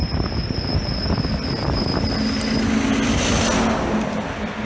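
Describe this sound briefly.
Wind buffeting the microphone of a moving scooter.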